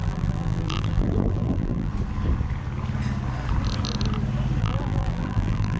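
Motorbike engine running steadily at low speed, with background chatter of voices.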